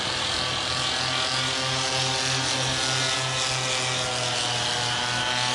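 Paramotor engine and propeller droning steadily as a powered paraglider flies past, a buzzing note that pulses slightly about three times a second.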